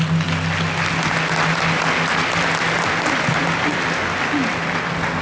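Audience applauding: many hands clapping in a dense, steady patter that slowly eases off.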